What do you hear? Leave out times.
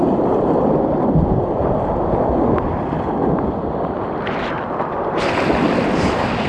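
Whitewater river rapids rushing and splashing around a kayak, heard from a camera at the waterline.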